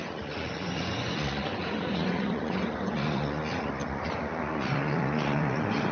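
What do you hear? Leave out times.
Low rumble of a passing vehicle, with a few wavering engine tones, growing steadily louder.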